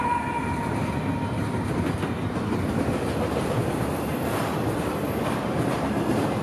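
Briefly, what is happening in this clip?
Intermodal freight train of trailer-carrying flatcars rolling past close by.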